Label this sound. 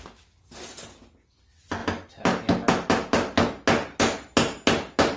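hammer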